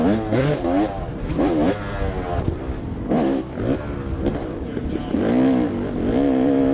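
Dirt bike engine revving hard and easing off again and again, its pitch climbing and dropping with the throttle as the bike races around a dirt track, heard close up from a camera mounted on the bike.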